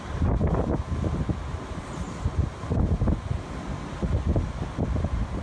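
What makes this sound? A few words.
wind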